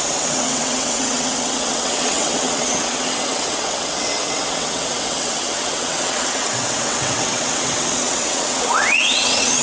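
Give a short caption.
Steady machine noise from a CNC drilling and milling machine for aluminium profiles.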